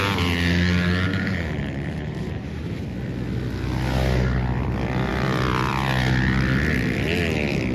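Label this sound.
motorcycle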